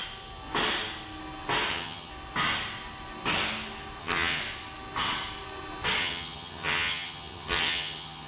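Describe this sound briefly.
Vertical band saw running with a steady hum.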